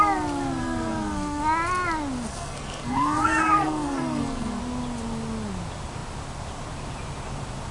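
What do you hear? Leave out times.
Tomcats yowling at each other in a territorial standoff.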